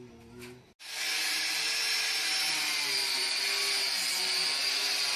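Angle grinder running against a guadua bamboo pole, a loud steady grinding that starts abruptly about half a second in.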